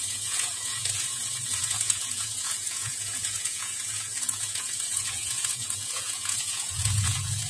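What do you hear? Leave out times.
Marinated meat sizzling on an electric tabletop grill, a steady crackling hiss.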